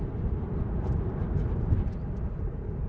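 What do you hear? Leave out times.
Road and tyre noise heard inside a Tesla electric car's cabin as it drives and slows on a two-lane road: a steady low rumble with no engine note.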